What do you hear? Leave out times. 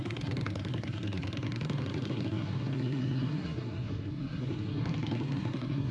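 Harley-Davidson Softail Standard's V-twin engine running steadily while the motorcycle is ridden, heard from the saddle.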